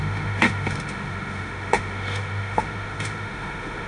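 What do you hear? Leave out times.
Metal spoon mixing bibimbap in a stainless steel bowl, with about five sharp clinks of the spoon against the bowl.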